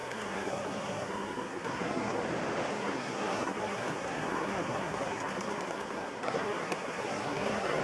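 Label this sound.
sea waves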